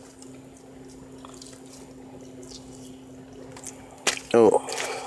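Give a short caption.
Thin plastic bag crinkling and lime wedges being handled and squeezed over tacos, with small scattered ticks and rustles.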